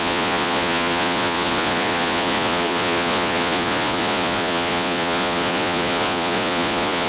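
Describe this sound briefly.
The Rhine Falls, a large river waterfall, pouring in a loud, steady rush of water noise that does not change.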